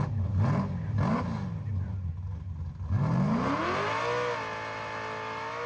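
Drag car engine revving in quick blips, then accelerating hard about three seconds in, its pitch climbing steeply before holding high and steady.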